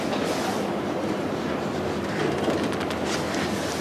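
Steady, even rushing noise with no voice over it.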